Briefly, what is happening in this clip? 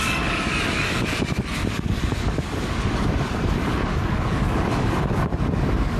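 Freight train passing close by.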